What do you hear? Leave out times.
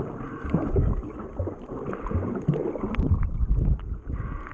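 Muffled underwater water noise from a camera held beneath the surface while snorkeling: sloshing and rumbling water movement that swells and fades irregularly.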